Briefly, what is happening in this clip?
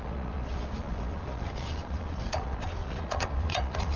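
Cordless impact wrench undoing a 10 mm nut: a few short blips.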